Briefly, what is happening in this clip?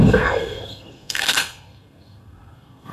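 Cardboard box being handled and slit open with a utility knife.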